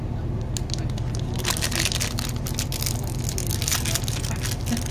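Plastic-film protein bar wrapper crinkling and tearing as it is opened by hand, starting about one and a half seconds in, over the steady low rumble of a moving train.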